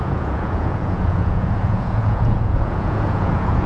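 Steady low rumble of a motor vehicle.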